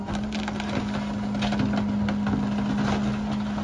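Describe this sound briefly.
Mack MRU garbage truck's Heil 5000 rear loader packing bulk trash: the engine runs at raised speed to drive the packer hydraulics, with a faint hydraulic whine.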